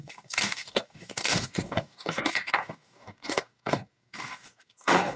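Trading-card boxes and wrapped packs being handled and unpacked: an irregular run of crinkles, rustles and knocks, the loudest near the end.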